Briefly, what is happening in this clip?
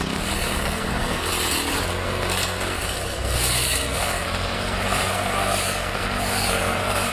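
Petrol brush cutter engine running steadily.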